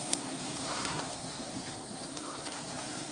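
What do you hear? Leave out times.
A disturbed honeybee colony buzzing around its cut-open wild comb in a steady hum.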